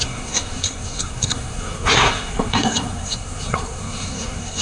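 Wood chisel paring torn-out grain from the edge of a groove in a wooden board: faint scraping and small ticks, with one louder scraping stroke about two seconds in and a few softer knocks after it.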